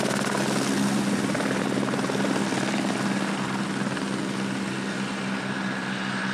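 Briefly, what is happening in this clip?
Airbus Helicopters H145 D3, a five-bladed twin-turbine helicopter, in flight after takeoff: a steady rotor and engine sound with a thin high whine.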